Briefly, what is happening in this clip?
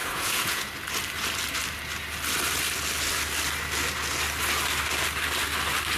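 Dry fallen leaves crunching and rustling as a person shifts his feet and crouches on them, in irregular crackly bursts.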